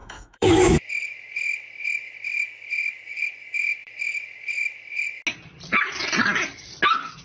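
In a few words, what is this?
dog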